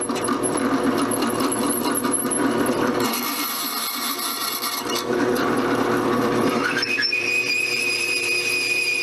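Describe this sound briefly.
Drill press running a hole saw through a metal plate.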